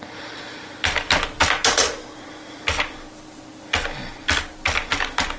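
Computer keyboard typing: irregular single keystroke clicks, some in quick runs with short pauses between, starting about a second in.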